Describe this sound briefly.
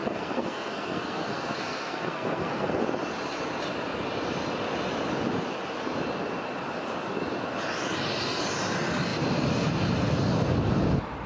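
Jet airliner engines heard in separate clips.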